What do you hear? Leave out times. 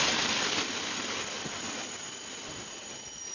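A train running through the station with a steady rumble of wheels on rail.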